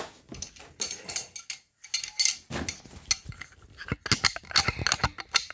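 Irregular clicks, knocks and light metallic clinks from hands handling metal parts and the phone close to the microphone, with rubbing in between.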